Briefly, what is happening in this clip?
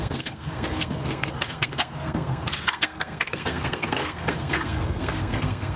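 Items being handled and set down, making many small clicks and knocks over a steady low rumble.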